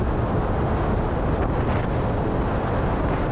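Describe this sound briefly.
Steady wind rush over the camera microphone on a moving Honda CB400SF motorcycle, with its inline-four engine running underneath.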